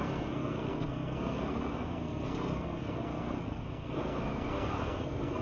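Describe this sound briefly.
Sport quad (ATV) engine running under way across sand, close to the microphone. Its note rises and falls with the throttle, with several brief dips where the throttle is let off.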